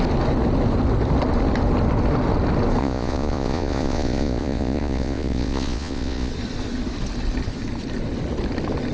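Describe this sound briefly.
Mountain bike rolling along a dirt trail, with wind rumbling on a GoPro's microphone. The tyre and drivetrain noise runs steadily, with a few sharp knocks from the bike over bumps.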